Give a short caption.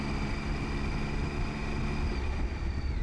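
Motorcycle engine running steadily while cruising, with wind rumbling on the microphone.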